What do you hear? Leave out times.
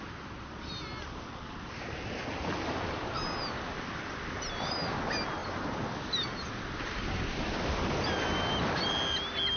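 Recorded ocean soundtrack.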